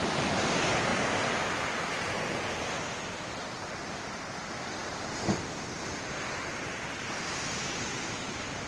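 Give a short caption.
Ocean surf breaking and washing up a sandy beach, the hiss of the water swelling and ebbing as each wave comes in and draws back.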